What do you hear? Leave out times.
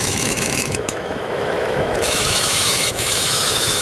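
Turning chisel cutting a jackfruit-wood blank spinning on a lathe: a steady rasping scrape, cut off briefly many times.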